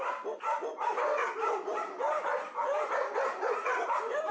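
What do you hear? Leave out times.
Several dogs barking in quick, overlapping runs, with short pauses now and then.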